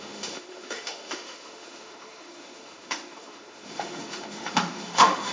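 Metal clinks and knocks of a steel idli plate being lifted out of a stainless steel steamer pot and set down: scattered light taps, then a louder clatter of metal on metal near the end.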